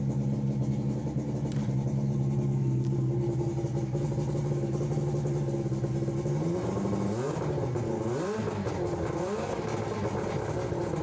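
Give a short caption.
An engine running steadily.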